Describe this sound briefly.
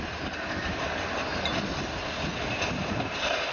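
Liebherr scrap material handlers' diesel engines and hydraulics running steadily, with scrap metal clattering and crashing in the grapples several times.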